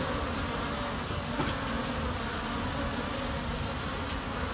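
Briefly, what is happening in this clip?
Honey bees flying in and out of a hive entrance, a faint, steady buzz of many wings. A few brief low thumps break in.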